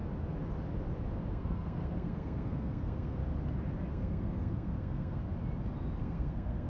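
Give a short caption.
Steady, continuous low rumble of a moving vehicle, with no distinct events standing out.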